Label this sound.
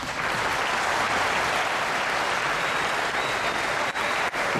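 audience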